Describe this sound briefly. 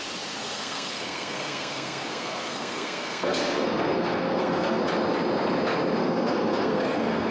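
Steel-mill billet casting and handling machinery. First a steady hiss at the glowing billet strands of a continuous caster.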